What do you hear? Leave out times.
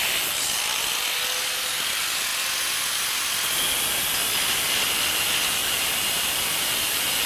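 Grinder with a cutoff wheel cutting a glob of weld off a steel VW front spindle: the motor starts at full speed and the wheel bites into the metal with a loud, steady, high grinding that runs on without a break.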